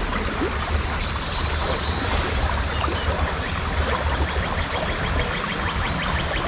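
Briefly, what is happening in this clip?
Shallow river riffle running over stones.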